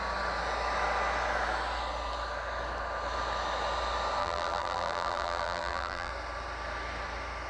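Heat gun blowing steadily, with a faint whine from its fan motor, passed lightly over freshly poured epoxy to pop surface bubbles.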